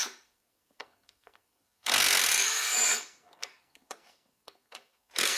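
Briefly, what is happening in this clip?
Cordless power tool spinning out the bolts and nuts that hold a V6's upper intake plenum to the lower plenum.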